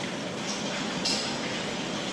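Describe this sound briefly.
Two sharp knocks.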